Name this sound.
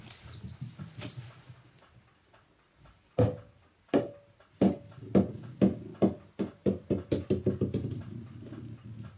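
bouncy ball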